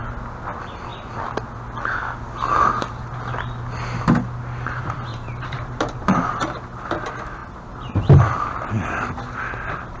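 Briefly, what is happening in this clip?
Scattered knocks, clatters and scrapes of yard equipment being moved about by hand, over a steady low hum.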